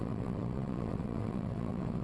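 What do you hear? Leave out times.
Alfa Romeo 4C's mid-mounted 1750 cc turbocharged four-cylinder engine driven hard around a race track, heard from inside the cabin, its pitch rising and falling as the car laps.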